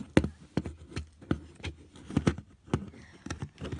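Green plastic coin-vanishing magic box being slid and fumbled in one hand: a run of uneven, sharp plastic clicks and knocks, about three a second.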